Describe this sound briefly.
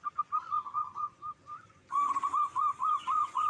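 Zebra doves cooing.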